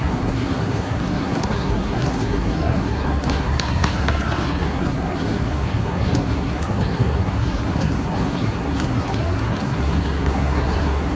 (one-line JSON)
{"title": "대한민국 서울특별시 서초구 양재동 양재천로 144 - Yangjaecheon, Summer, Rain Gutter, Cicada", "date": "2019-07-27 15:36:00", "description": "Yangjaecheon Stream, Summer, Rain Gutter, Cicada\n양재천, 여름, 빗물받이, 매미소리", "latitude": "37.48", "longitude": "127.04", "altitude": "30", "timezone": "Asia/Seoul"}